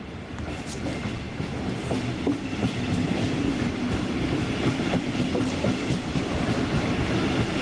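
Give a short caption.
Double-deck regional passenger train rolling past slowly along the platform, its wheels clattering over rail joints and points with high squealing and a steady low hum underneath.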